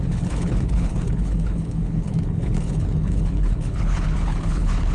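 Steady low rumble of a car's engine and tyres heard from inside the cabin while driving over a rough, snow-covered road, with the car's body squeaking over the bumps.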